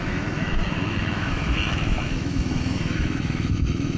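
Motocross bike engine running with a steady, fast firing pulse, with a few short thumps.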